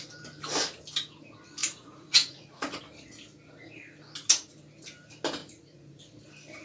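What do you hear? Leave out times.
Stainless steel plates and a small steel bowl clinking and knocking against each other, about a dozen sharp, irregular clinks.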